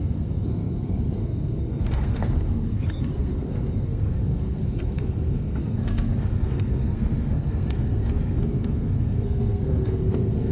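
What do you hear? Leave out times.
Airbus A330-300 landing and rolling out, heard from inside the cabin: a loud steady rumble of wheels and airframe on the runway.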